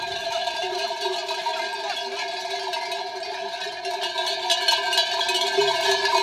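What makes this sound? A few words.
sheep bells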